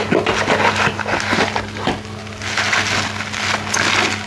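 Cardboard box flaps being pulled open, then bubble-wrap packing being handled, giving a string of short crinkles, rustles and clicks. A faint low hum runs underneath.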